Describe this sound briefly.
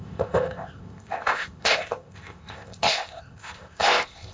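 Close-up eating sounds of mie tek-tek fried noodles being slurped and chewed.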